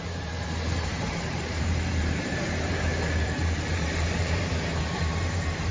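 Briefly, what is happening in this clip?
JR KiHa 47 diesel railcar running past and away along the track, its diesel engine a steady low drone.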